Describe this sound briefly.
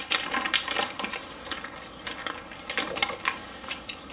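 Foil-laminate MRE retort pouch crinkling as it is squeezed to push rice out of it.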